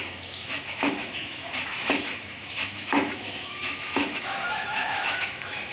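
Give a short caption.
Meat cleaver slicing raw pork on a plastic cutting board.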